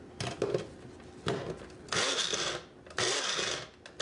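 Personal bullet-style blender pulsed in three short bursts of about 0.7 s each, chopping onion, after a few clicks as the cup is pressed down onto the motor base.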